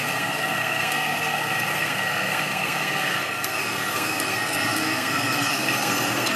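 Steady mechanical hum of running workshop machinery, holding several steady tones without change. A few faint metallic clicks come from the spanner and socket on the hub bolts of a tractor bull gear.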